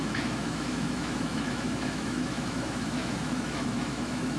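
Steady hiss with a constant low hum, the background noise of an old 1960s film soundtrack.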